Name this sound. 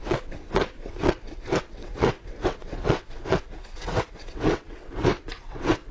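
ice chewing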